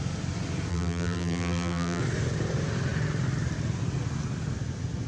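A steady low rumbling drone with a hiss above it, a little louder around the middle.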